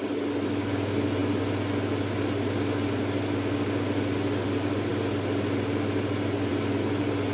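Steady low hum with a faint even hiss: room tone with a machine-like drone running throughout.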